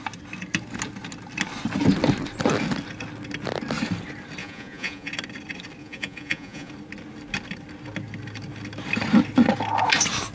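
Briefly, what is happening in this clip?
Handling noises as a Shapeoko CNC machine on its wooden base is pushed back into its plywood enclosure and worked on.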